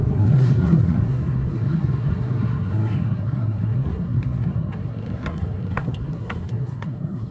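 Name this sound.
motorcycle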